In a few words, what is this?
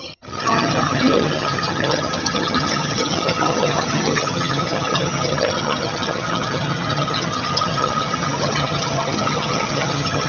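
simmering pot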